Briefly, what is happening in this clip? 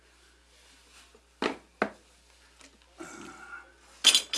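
Metal hardware and tools clinking and knocking on a workbench as parts are handled: a few separate sharp clinks.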